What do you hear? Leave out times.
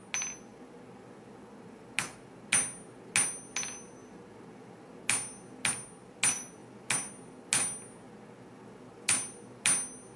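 Hand hammer forging a hot Damascus steel blade on an anvil.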